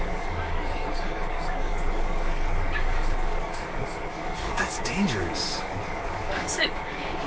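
Steady mechanical hum inside a stationary train sleeper compartment, with a short murmured voice about two-thirds of the way through.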